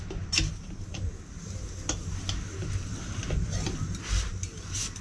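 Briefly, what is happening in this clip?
Hand-operated sheet-metal slip roll curving a thin metal sheet for an expansion chamber's belly: scattered light metallic clicks, clinks and rubbing of the sheet against the rollers.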